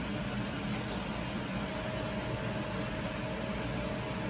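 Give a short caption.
Steady mechanical hum with a faint high whine running through it, like a fan or running appliance.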